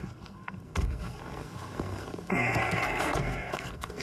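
Plastic clicks, then a harsh scrape of about a second starting near the middle, as the driver's airbag module is pulled off a Nissan NV200 steering wheel once its retaining clips are released.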